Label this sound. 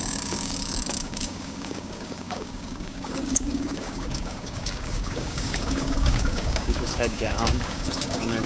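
boat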